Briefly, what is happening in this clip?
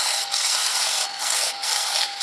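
Hand-held turning tool cutting a spinning wooden blank on a lathe: a continuous rough scraping with many small ticks. It stops briefly several times as the tool is lifted away, and the lathe's steady whine shows through in those pauses.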